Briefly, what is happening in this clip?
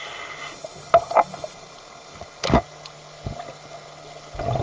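Scuba diver breathing underwater through a regulator.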